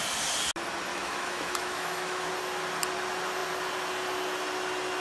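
Steady rushing machine noise with a steady hum, broken once about half a second in.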